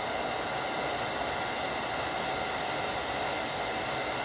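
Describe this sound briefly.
Handheld Revlon hair dryer running steadily: a constant rush of air with a steady motor whine.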